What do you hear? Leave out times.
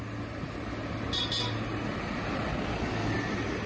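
SB Rail track tamping machine running through the station.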